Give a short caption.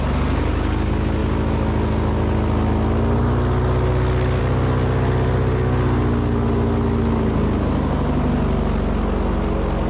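Engine running loudly and steadily.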